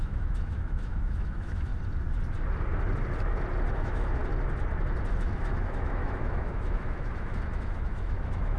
Estonia oil shale mine
The sounds of the surroundings and the wall of the biggest oil shale mine in Estonia
2 July 2010, 14:50